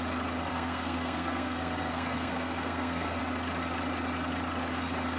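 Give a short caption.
Heavy engine of a borewell drilling rig running steadily at a constant loud drone, with no change in speed.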